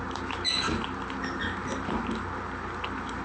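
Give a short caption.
A prairie dog nibbling a green feed pellet held in its front paws: a run of small crunchy chewing clicks.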